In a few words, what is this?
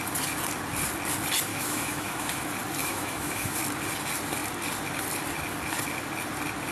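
hand sewing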